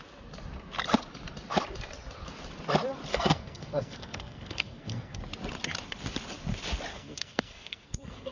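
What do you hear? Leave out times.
Airsoft guns firing.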